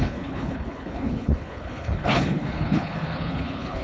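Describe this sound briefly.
Freight train of gondola cars rolling slowly past, with wheels clacking over the rail joints and irregular metallic knocks and clanks from the cars.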